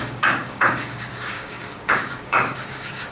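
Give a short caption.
Writing on a lecture-room board.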